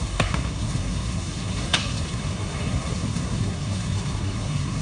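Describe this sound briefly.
Oxtail and vegetables sizzling in a hot frying pan while being stirred with a wooden spatula.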